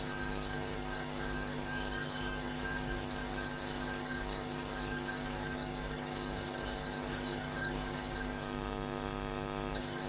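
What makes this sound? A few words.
bell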